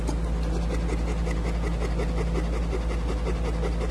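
Rottweiler–German Shepherd mix dog panting steadily with its tongue out, about three to four breaths a second, over a steady low hum.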